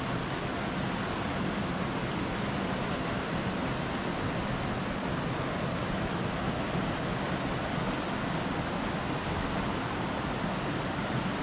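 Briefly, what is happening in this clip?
Steady rush of a large, fast-flowing river.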